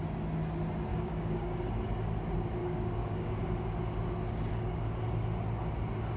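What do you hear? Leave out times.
Interior noise of an Alstom Metropolis C830 metro train running through a tunnel: a steady rumble with a constant motor hum.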